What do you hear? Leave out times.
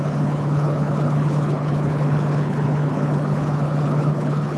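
Car driving at a steady cruising speed, heard from inside the cabin: a constant low engine hum under steady tyre and road noise.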